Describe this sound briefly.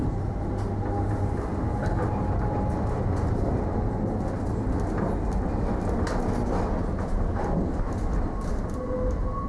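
Heritage electric tram running along its track, heard from inside the car: a steady low rumble with scattered clicks and knocks throughout.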